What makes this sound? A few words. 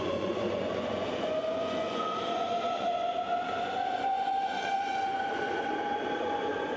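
train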